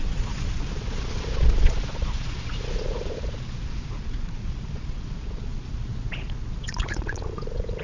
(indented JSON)
{
  "title": "Malton, UK - frogs and toads ...",
  "date": "2022-03-12 23:16:00",
  "description": "common frogs and common toads in a pond ... xlr sass on tripod to zoom h5 ... time edited unattended extended recording ...",
  "latitude": "54.12",
  "longitude": "-0.54",
  "altitude": "77",
  "timezone": "Europe/London"
}